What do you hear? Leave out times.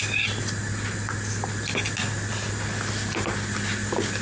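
Clear plastic cups clacking against each other and a plastic high-chair tray as a toddler handles them: irregular sharp knocks.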